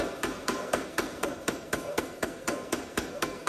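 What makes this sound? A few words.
power hammer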